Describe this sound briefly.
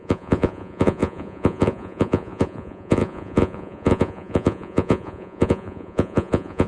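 Fireworks display.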